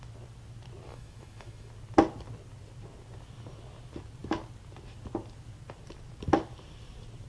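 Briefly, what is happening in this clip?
A 1500-watt heat gun blowing hot air onto a clear sole-protector film to seal it after a puncture.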